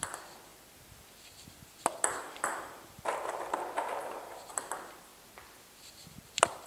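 Table tennis balls clicking: scattered sharp, pinging knocks of plastic balls, then near the end a cluster of quick clicks as the bat strikes a served ball and it bounces on the table.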